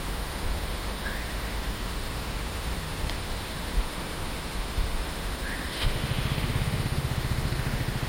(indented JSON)
{
  "title": "百吉國小, 桃園市大溪區 - Bird and stream",
  "date": "2017-08-09 17:21:00",
  "description": "the stream, Bird call, Traffic sound",
  "latitude": "24.82",
  "longitude": "121.31",
  "altitude": "276",
  "timezone": "Asia/Taipei"
}